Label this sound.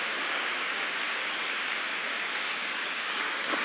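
noise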